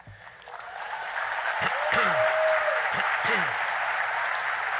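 Audience applauding in a large hall, building up from about half a second in and then holding steady, with a couple of short falling cheers from the crowd.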